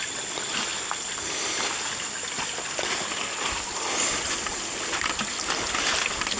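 Scattered footsteps on stones and leaf litter over a steady haze of trickling water, with a thin, steady high-pitched whine throughout.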